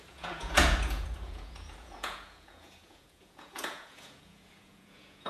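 Lid of a Rohde top-loading electric kiln being unlatched and swung open. A click, then a heavy clunk with a low rumble a little over half a second in, followed by a few lighter knocks as the lid settles and things are handled on the kiln's rim.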